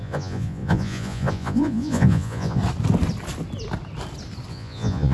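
Durian husk being levered open with a knife and pulled apart by hand: a series of irregular sharp cracks and knocks as the spiky shell splits along its seams, the loudest crack near the end.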